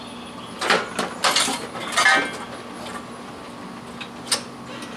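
Metal clunks and rattles as a riding mower is rolled backward off the steel wheel cradles of a Cub Cadet 500 lb mower lift: a few sharp knocks between about one and two and a half seconds in, then a single lighter click near the end.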